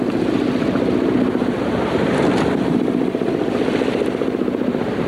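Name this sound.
boat wake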